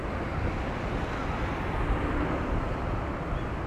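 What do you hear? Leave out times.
Low, steady rumble of a large car carrier passing close by, with the wash of its wake.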